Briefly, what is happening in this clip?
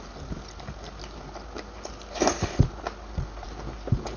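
A person eating and chewing, with scattered short wet clicks and smacks from the mouth.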